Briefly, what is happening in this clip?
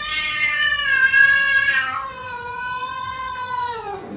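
Cat yowling in long, drawn-out calls.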